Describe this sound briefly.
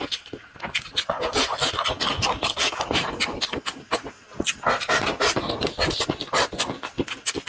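A man eating close to the microphone: slurping leafy greens off chopsticks and chewing with his mouth open, a dense run of wet smacks and clicks with hissing slurps.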